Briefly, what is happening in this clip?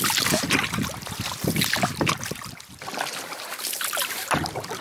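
Canoe paddling.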